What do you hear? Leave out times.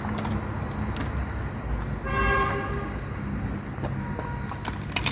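A dog chewing and crunching raw chicken pieces with bone, with a few sharp cracks, over a steady low street hum.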